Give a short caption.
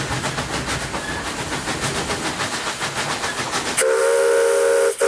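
Narrow-gauge steam locomotive Mileai gathering speed. The exhaust beats from its chimney start slow and quicken into a rapid, steady chuffing.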